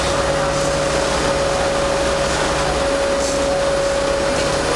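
Tour boat's engine drone heard inside the glass-roofed passenger cabin: a steady noise with a constant humming tone over it.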